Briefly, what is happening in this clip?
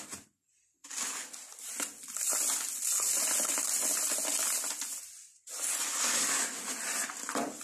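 Dry sand-cement mix crumbled and crushed between the fingers.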